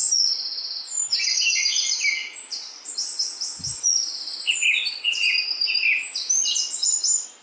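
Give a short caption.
Several songbirds singing: overlapping bursts of fast, high trills and chirps.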